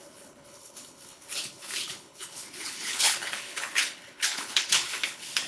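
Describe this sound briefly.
Origami paper rustling and crinkling as hands fold, crease and handle it.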